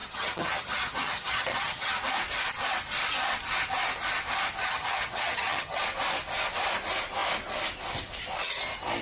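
A hand saw cutting a wooden plank, with quick even back-and-forth strokes, about four a second. The strokes stop near the end, followed by a couple of separate scrapes of wood.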